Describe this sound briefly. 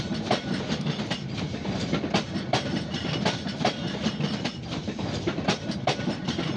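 Train wheels rolling over a bolted fishplate rail joint: a continuous rolling rumble broken by a steady run of sharp clacks as wheel after wheel crosses the joint gap.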